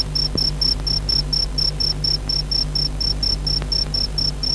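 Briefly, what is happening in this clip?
Cricket chirping steadily.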